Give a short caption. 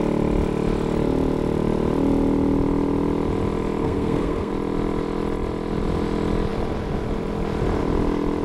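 Honda Grom's small single-cylinder four-stroke engine running steadily at cruising speed, with wind rumbling on the microphone.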